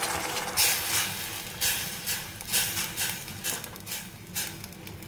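Steel spoon stirring finger millet flour and hot water in a stainless steel pan, scraping along the pan in quick repeated strokes, about two a second. The stirring is done to keep lumps from forming.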